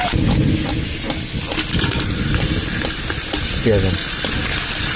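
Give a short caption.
Bay leaves and whole spices sizzling in hot mustard oil in an aluminium pot, a steady hiss broken by many small pops and crackles.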